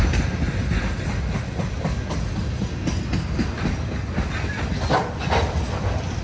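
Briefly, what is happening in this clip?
Freight train cars rolling past: a steady rumble with rapid clickety-clack of wheels over the rail joints and a few brief clanks.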